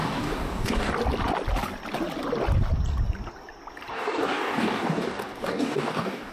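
Water splashing and sloshing around a kayak, with scattered knocks and handling noise from the boat and tackle. There is a low rumble about two and a half seconds in and a sharp knock about five and a half seconds in.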